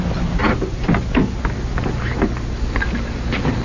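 A low, steady car hum, as of an engine idling at a roadside traffic stop, with a few short, irregular knocks and steps, such as a car door and footsteps on the road.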